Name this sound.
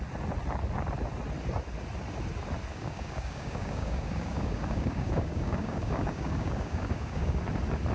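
wind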